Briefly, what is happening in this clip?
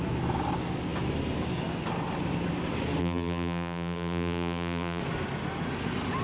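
Pickup truck engine running steadily at low revs as the truck slowly reverses a utility trailer over rough ground, a constant low hum with no revving.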